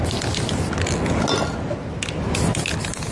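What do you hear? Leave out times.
Aerosol spray paint can hissing as paint is sprayed onto poster board.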